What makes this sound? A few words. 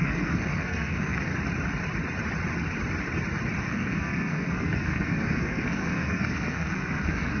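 motor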